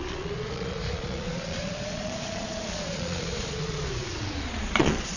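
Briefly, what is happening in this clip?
Battered chicken pieces deep-frying in hot oil in an electric fryer, a steady bubbling sizzle.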